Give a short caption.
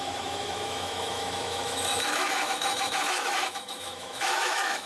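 Metal lathe motor spinning up with a rising whine.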